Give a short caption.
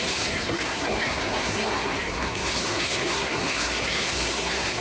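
Water being poured from a plastic mug over the body and splashing onto a wet floor, a continuous run of splashes and trickling while the body is washed.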